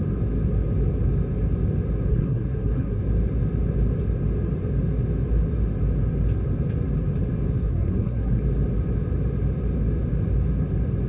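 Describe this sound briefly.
Steady low rumble inside the cabin of an Airbus A320-214 in flight on descent: its CFM56-5B engines and the airflow over the fuselage, heard from a window seat over the wing. A faint steady whine sits above the rumble.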